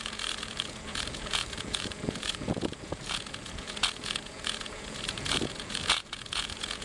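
Bicycle rolling over rough, patched asphalt: tyres on the road surface with the bike rattling and clicking over the bumps, and wind on the microphone. A louder bump about two and a half seconds in.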